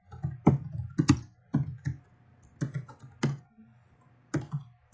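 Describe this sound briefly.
Typing on a computer keyboard: irregular runs of keystroke clicks separated by short pauses.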